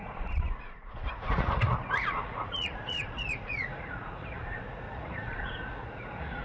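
Small songbirds chirping: a quick run of four high, down-slurred chirps about two and a half seconds in, then scattered single calls. Low rumbling bursts come about a half and one and a half seconds in.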